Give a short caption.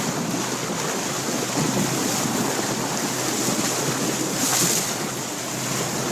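Steady rush of water and wind along a moving boat, with wind buffeting the microphone.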